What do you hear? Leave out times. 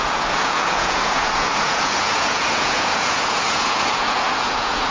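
Street traffic: a vehicle passing by.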